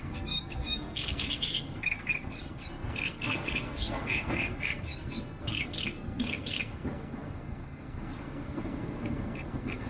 Wyspa Sobieszewska, Gdańsk, Poland - Most i peak 2
Dźwięki mostu i ptaków. rec Rafał Kołacki